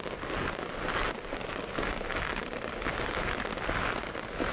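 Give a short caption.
Strings of firecrackers popping in a dense, continuous crackle of rapid sharp bangs that keeps up throughout.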